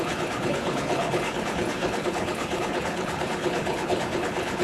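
Cowboy 7461-37 long-arm cylinder-bed walking-foot lockstitch sewing machine running steadily, stitching a seam along a heavy fabric tube with an even, fast rhythm.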